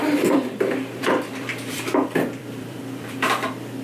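Small hard objects clinking and clattering in a wooden vanity drawer as a toddler rummages through it: about half a dozen irregular knocks and clinks, the last near the end.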